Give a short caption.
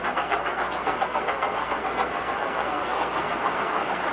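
Chesapeake & Ohio 614, a 4-8-4 steam locomotive, and its train running with a steady, rapid rhythmic beat and hiss.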